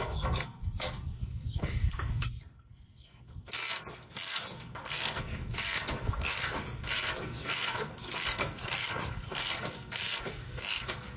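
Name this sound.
ratchet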